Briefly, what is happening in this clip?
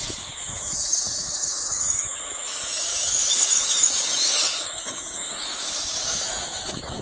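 Tamiya Clodbuster RC monster truck driving over dirt, its electric motors and gearboxes giving a steady high-pitched whine, with uneven low rumbling from the tyres and chassis on the rough ground.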